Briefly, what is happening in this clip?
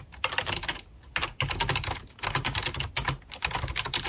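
Typing on a full-size computer keyboard.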